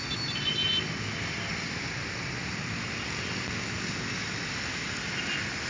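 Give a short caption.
Steady outdoor noise of wind on the microphone and distant traffic.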